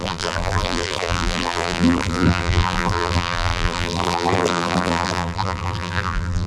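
Water splashing and trickling beside a kayak hull as it is paddled round, loudest about four to five seconds in, with a few short creaks in the first three seconds, then settling to quieter lapping.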